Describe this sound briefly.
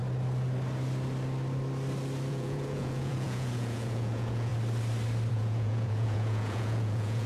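Motorboat engine running steadily under way.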